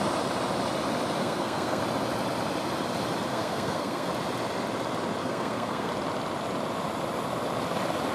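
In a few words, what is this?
boat engine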